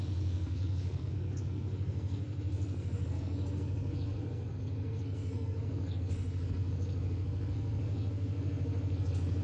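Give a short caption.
Diesel locomotive engine running close by.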